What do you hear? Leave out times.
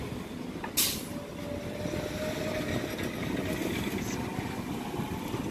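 A CNG city bus running at idle.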